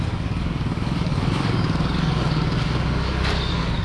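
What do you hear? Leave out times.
Riding noise from a moving TVS Jupiter scooter in traffic: the scooter's engine running steadily under a continuous low rumble of road and traffic noise.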